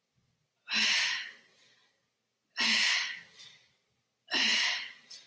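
A woman breathing out hard three times, a puff about every two seconds. These are the effortful exhalations of push-ups done rep after rep.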